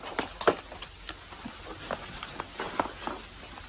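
Footsteps and shuffling of several people on a hard floor, heard as irregular soft knocks at uneven intervals.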